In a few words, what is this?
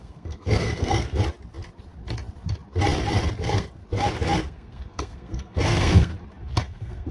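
sewing machine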